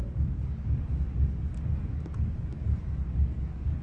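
Low, uneven rumble of room noise picked up by the microphones in a large hall, with a few faint clicks.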